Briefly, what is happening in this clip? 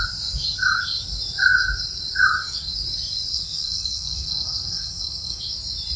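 Steady high insect chorus droning without a break.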